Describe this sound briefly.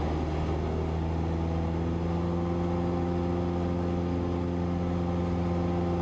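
Cessna 172's piston engine and propeller running steadily in flight.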